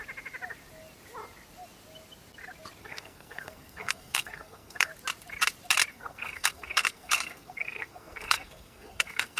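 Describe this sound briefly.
Frogs croaking in short, repeated pulsed calls.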